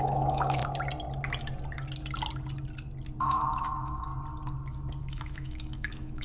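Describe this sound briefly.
Scattered water drips, many short irregular plinks, over a steady low drone in a creepy sound-design mix.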